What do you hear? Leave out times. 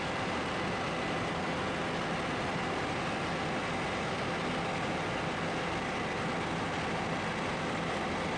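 Helicopter engine and rotor noise inside the cabin: a loud, steady drone with faint steady tones over it.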